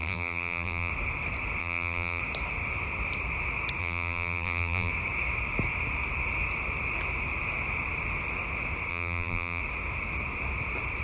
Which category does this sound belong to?
Soundscapes > Nature